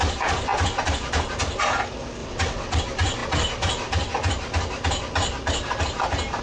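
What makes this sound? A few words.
knife chopping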